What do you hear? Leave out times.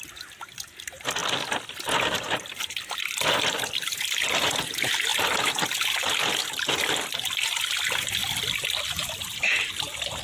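Water trickling and splashing as thin jets leak from pinholes in a big water-filled plastic bag and muddy water pours from a plastic drum's outlet onto wet ground.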